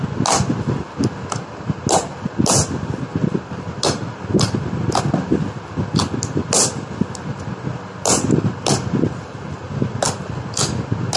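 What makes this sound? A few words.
slime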